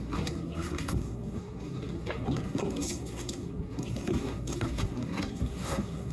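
Cooked chicken and turkey carcass bones being pushed by hand into a stainless steel Instant Pot inner pot: faint, scattered clicks and knocks of bone against bone and steel.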